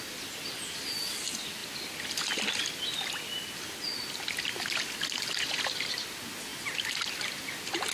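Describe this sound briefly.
Birds singing over the trickle of a river.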